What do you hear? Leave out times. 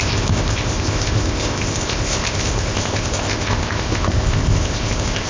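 Two cats licking a treat off a person's fingers: faint, wet, irregular clicks and smacks of tongues and mouths.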